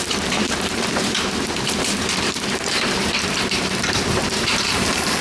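Small hail and rain striking a car's roof and windows, heard from inside the car: a dense stream of irregular sharp ticks over a steady hiss.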